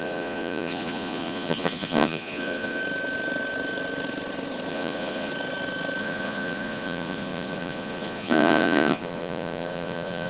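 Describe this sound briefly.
Hobby CNC milling machine's axis motors driving the table from point to point under a dial indicator: a steady machine whine whose tones shift each time a move changes.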